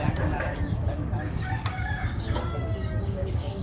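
Chickens clucking and a rooster crowing in the background, with a few sharp clicks like a metal spoon against a ceramic bowl.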